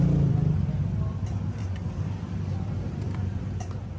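A motor engine running close by, a steady low hum that is loudest in the first second, with a few light clinks of metal utensils against a steel bowl and background voices.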